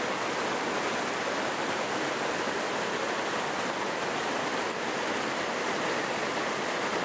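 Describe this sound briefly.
Mountain stream rushing over rocks and small cascades: a loud, steady rush of water.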